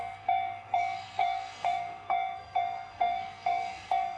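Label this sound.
crossing bell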